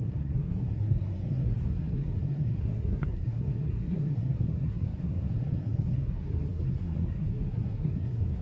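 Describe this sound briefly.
A car driving on a snow-covered road, heard from inside the cabin: a steady low rumble of engine and tyre noise.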